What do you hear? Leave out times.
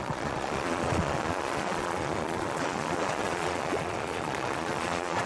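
Lake Superior waves washing and splashing against shoreline rock.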